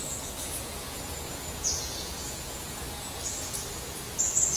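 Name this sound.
bird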